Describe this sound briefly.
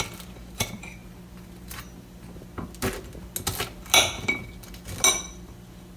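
Metal fork clinking and scraping on a plate while cutting into a waffle: a run of small clicks.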